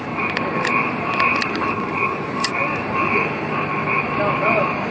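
Steady chorus of pulsing animal calls, repeating a couple of times a second, over faint background voices and a few light clicks.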